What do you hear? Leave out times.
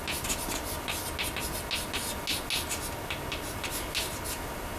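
Chalk writing on a chalkboard: an irregular run of short, sharp taps and brief scratches as capital letters are printed stroke by stroke.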